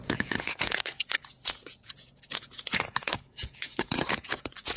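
Handling noise from a phone being moved and positioned by hand: irregular rubbing, scraping and clicking on the microphone.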